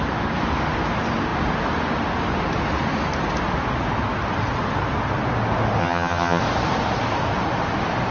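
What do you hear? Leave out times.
Steady road traffic noise from cars on the avenue and the elevated expressway alongside.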